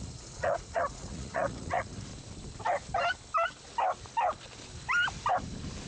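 Beagles barking while working a rabbit's scent: about a dozen short barks, often in quick pairs.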